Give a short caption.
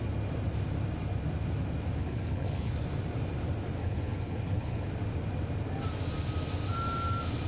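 Cummins ISL9 diesel engine of a NABI 416.15 transit bus running steadily, heard from on board as a low drone.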